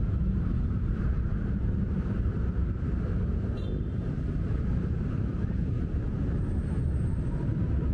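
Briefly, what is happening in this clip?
Busy city road traffic passing by: a steady, loud low rumble of vehicle engines and tyres.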